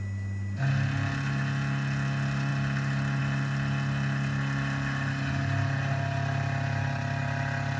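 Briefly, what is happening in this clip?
Tormach CNC mill running.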